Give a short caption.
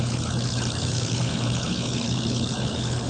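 An engine running steadily at a constant speed: a low, even drone with a hiss over it.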